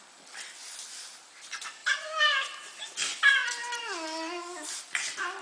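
Puppy whining during play: three drawn-out cries beginning about two seconds in, each sliding down in pitch, the middle one the longest.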